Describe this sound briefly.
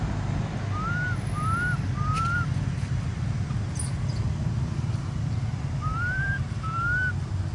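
Short rising whistled chirps from an animal in the trees.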